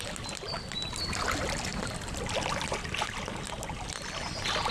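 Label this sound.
birds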